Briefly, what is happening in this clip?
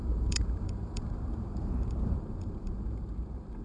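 Bicycle rolling along a concrete sidewalk, heard from the bike: a steady low rumble of wind and rolling noise with a few sharp clicks and rattles.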